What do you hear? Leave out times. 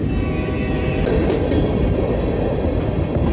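Freight train passing close by.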